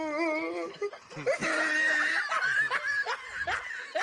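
A man's voice whooping and laughing during a tyre zip line ride: a long wavering shout, a higher held yell about two seconds in, then a run of short laughs that each rise in pitch.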